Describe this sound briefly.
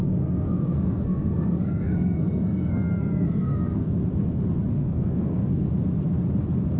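Steady low drone of airliner cabin noise from inside the passenger cabin.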